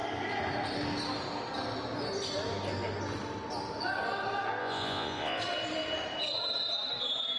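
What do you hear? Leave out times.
Basketball game sound in a gym: the ball bouncing on the hardwood and players calling out, echoing in the hall.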